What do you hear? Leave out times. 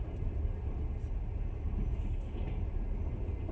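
Passenger train's steady running rumble, wheels on rails, heard from inside the carriage, with a few faint ticks.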